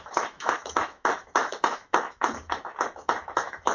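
Audience applauding at the end of a lecture. One close clapper stands out at about three to four claps a second.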